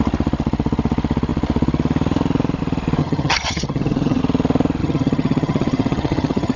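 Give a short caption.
Dirt bike engine running while riding a trail, its revs rising and falling with the throttle.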